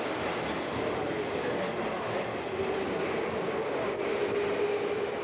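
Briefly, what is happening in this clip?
JR 201 series electric train moving along a platform.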